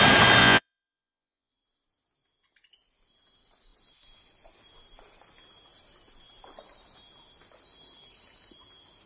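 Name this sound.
cricket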